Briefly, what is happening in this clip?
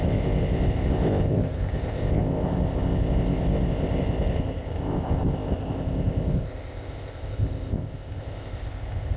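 Motorcycle engine running.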